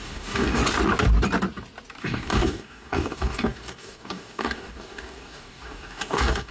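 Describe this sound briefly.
Hands working in a car's trunk.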